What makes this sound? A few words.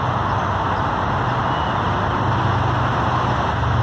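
road traffic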